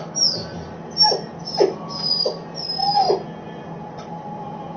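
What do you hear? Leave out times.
Eight-week-old Great Dane puppy whining and whimpering in its crate.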